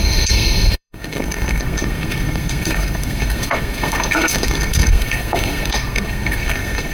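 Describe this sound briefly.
Scattered small clicks and rustling from hands handling a scooter's wiring harness and plastic connector, with a few sharper ticks.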